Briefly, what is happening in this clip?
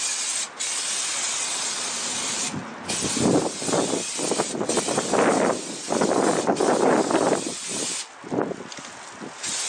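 Aerosol spray adhesive hissing in many short bursts with brief breaks between them.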